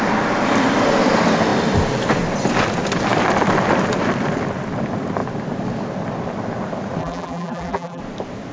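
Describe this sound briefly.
BMW X3 SUV driving onto loose gravel, its tyres crunching and spraying stones.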